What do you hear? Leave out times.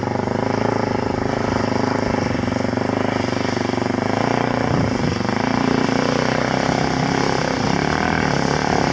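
Dirt bike engine running as the motorcycle rides through a shallow river.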